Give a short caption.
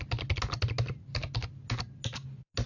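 Typing on a computer keyboard.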